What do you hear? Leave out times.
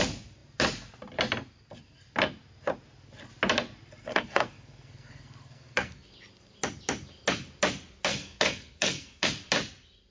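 A hatchet striking wooden roof planks.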